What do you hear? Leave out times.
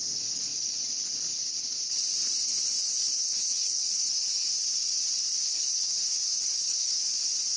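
Summer cicadas droning in a steady, loud, high-pitched chorus, with two brief dips where the sound shifts slightly.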